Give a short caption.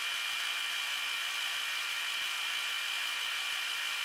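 Milling machine spindle running a 3/8 inch four-flute carbide end mill through a brass cannon barrel, a steady whine with a few even tones.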